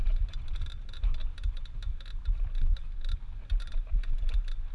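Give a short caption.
Wind buffeting a GoPro action camera's microphone, a gusty low rumble, with a steady scatter of light clicks and rattles over it.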